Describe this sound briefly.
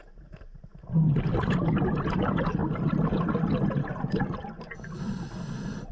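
Scuba diver breathing underwater through an open-circuit regulator.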